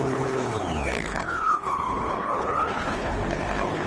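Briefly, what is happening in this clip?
RC model airplane's motor and propeller heard from on board, with wind rushing over the microphone.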